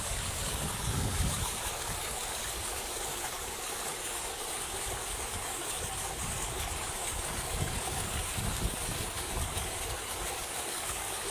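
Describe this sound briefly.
Water from a waterfall running low in the dry season, pouring and splashing as a steady rush.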